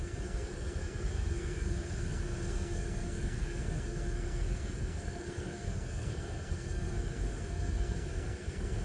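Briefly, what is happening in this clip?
Steady low diesel rumble with a constant engine hum from diesel trains at a station platform: a DSB ME diesel-electric locomotive creeping in with its train and an ICE-TD diesel multiple unit standing close by.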